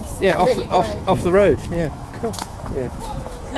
Efford Walk Two: About track by subway - About track by subway
Plymouth, UK, 24 September 2010